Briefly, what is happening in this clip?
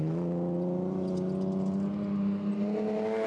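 Toyota Land Cruiser engine revving hard while driving up a sand dune, its pitch dropping and climbing again several times as the throttle is worked.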